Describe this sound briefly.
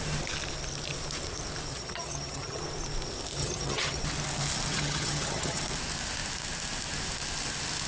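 Spice-coated meat ribs sizzling on a wire grill over glowing charcoal, with the fire crackling and giving scattered sharp pops.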